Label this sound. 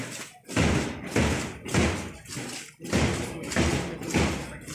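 marching beat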